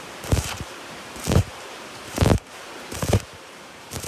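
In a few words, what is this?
welding arc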